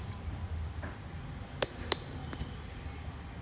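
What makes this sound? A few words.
clicks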